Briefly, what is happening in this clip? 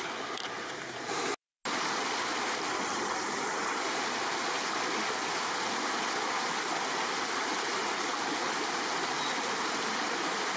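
Rain-swollen creek rushing steadily over its bed.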